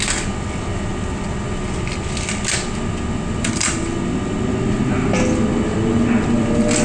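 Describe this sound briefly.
Fresh curly kale being torn apart by hand: about a dozen sharp, crisp snaps and crackles at irregular intervals as leaves are ripped from the stems.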